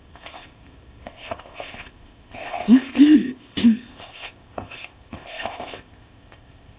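A spoon stirring thick sponge-cake batter in a plastic mixing bowl, folding in the flour by hand. The spoon makes irregular scrapes and clicks against the bowl, loudest a few seconds in.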